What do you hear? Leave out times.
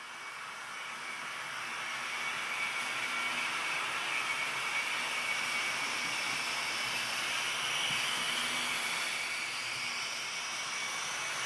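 H0-scale model freight train, an electric locomotive hauling a long line of tank wagons, rolling past on model track: a steady whirring of the locomotive's motor and the wagons' wheels on the rails, with a thin high whine underneath.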